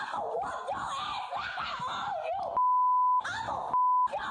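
A girl shouting at the top of her voice, cut twice by a loud, steady censor bleep, about three seconds in for over half a second and again briefly about a second later.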